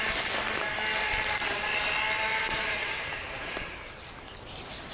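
Footsteps and small knocks of someone walking a dirt trail while filming, over a faint steady hum of a distant motor that fades out about four seconds in. Near the end, quick high ticking comes in.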